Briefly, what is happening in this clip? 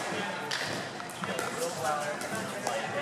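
Pickleball paddles hitting the hollow plastic ball: sharp pops at irregular intervals, echoing in a large hall, over a steady murmur of spectators' voices.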